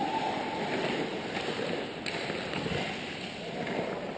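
Hockey skates scraping and carving the rink ice in a steady hiss, with two sharp knocks a little after two seconds in, from sticks or the puck.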